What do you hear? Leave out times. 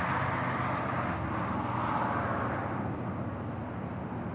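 Ballast hopper cars of a work train rolling past on steel rails: a steady rumble of wheels on track with a faint, thin high ring.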